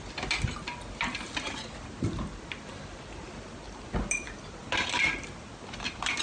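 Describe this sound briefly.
Eating at a table of stainless steel plates and bowls: scattered clinks of steel on steel and quiet chewing.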